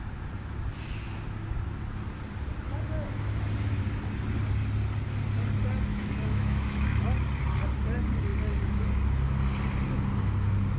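Diesel engine of a semi-truck arriving, running low and growing steadily louder as it pulls in close. A short hiss comes about half a second in.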